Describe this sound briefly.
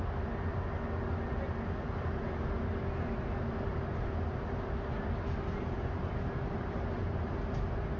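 Inside a double-decker bus cruising at motorway speed.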